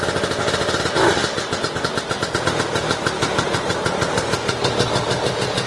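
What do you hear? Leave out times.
A 1971 Ski-Doo TNT 292 snowmobile's 292 cc two-stroke engine is started. Knocks and a few short bursts of cranking come first.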